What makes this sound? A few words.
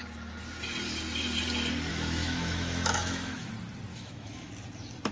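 vehicle engine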